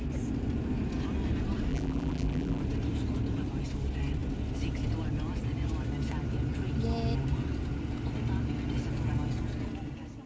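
Steady engine and road rumble of a 1990s Chevrolet Suburban at cruising speed, heard from inside the cabin.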